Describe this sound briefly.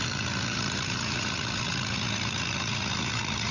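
Antique tractor engine running steadily under load as it pulls a weight-transfer sled, its pitch drifting slowly upward.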